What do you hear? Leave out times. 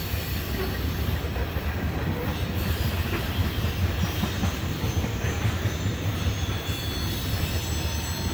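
Railroad tank cars of a freight oil train rolling past close by: a steady, loud rumble of steel wheels on rail, with clatter over the rail joints.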